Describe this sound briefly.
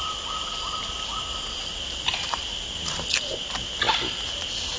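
Steady high-pitched drone of an insect chorus.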